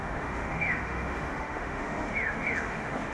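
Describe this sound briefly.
Busy city street: a steady wash of traffic noise.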